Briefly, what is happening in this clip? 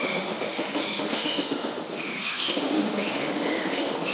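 Basketballs bouncing on a gym's wooden court floor, blurring into a continuous echoing clatter.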